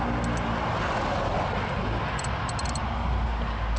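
A motor vehicle passing on the road: a low rumble that swells about a second in and then fades, with a few light clicks partway through.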